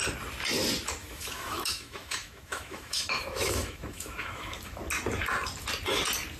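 Two people eating: close chewing and mouth sounds, with spoons and chopsticks clicking irregularly against bowls.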